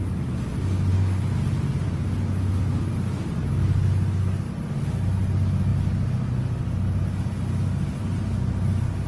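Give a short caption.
A ship's engine running steadily: a loud, deep hum with a hiss over it.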